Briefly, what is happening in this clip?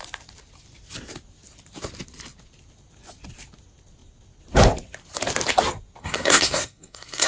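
Glossy slime being squished and stretched by hand, giving an irregular run of sharp, sticky crackles and pops.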